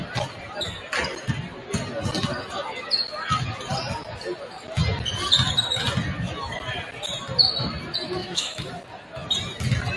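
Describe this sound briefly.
Several basketballs bouncing on a hardwood gym floor during warm-up layups and dribbling: a steady run of irregular, overlapping thuds, echoing in a large gym.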